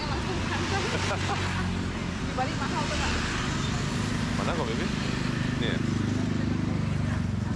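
A motor vehicle engine running close by, a steady low hum that grows a little louder in the second half, with people's voices chattering in the background.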